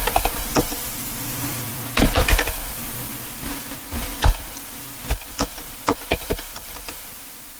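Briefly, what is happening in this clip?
Scattered keystrokes on a computer keyboard.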